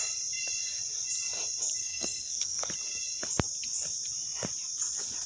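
Steady high-pitched chorus of insects such as crickets, with scattered soft footsteps on the trail and one sharper click about three and a half seconds in.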